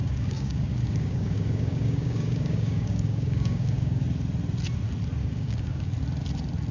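Steady low rumble of passing road traffic, with a few faint short clicks over it.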